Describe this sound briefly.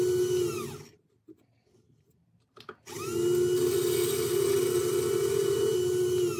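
Wood lathe running with a steady motor hum while a hand-held turning tool cuts the spinning oak blank, giving repeated bursts of rasping, hissing shavings.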